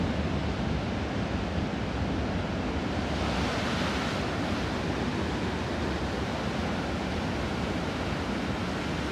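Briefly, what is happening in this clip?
Ocean surf: a steady rush of waves breaking and washing ashore, with a few louder hissing swells as single waves break.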